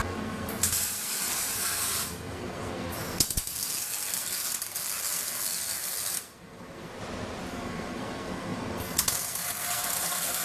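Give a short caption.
Steel tubing being cut and MIG-welded: a string of short stretches of power-tool noise and welding crackle, each starting and stopping abruptly, with a few sharp clicks.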